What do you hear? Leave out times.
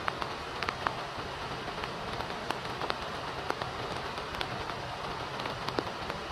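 Rain falling, a steady hiss with many individual drops ticking.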